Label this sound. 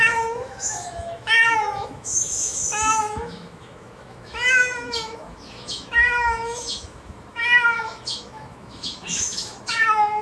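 kitten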